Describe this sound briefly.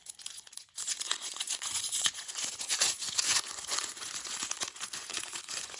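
Foil wrapper of a baseball card pack being torn open and crinkled by hand.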